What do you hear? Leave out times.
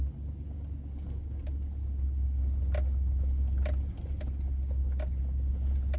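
Four-wheel-drive vehicle crawling over a rutted, potholed dirt road, heard from inside the cab.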